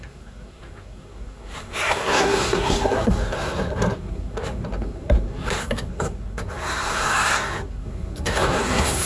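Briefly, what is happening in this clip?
A cardboard gift box holding three small glass whisky bottles being turned over in the hands: stretches of cardboard rubbing and scraping, with a few sharp knocks and taps as it is handled.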